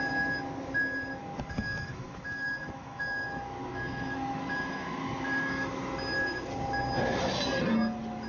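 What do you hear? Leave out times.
Aerial ladder truck's engine running at raised idle to drive the hydraulics for the outriggers, with the outrigger warning alarm beeping over it in a steady on-off pattern.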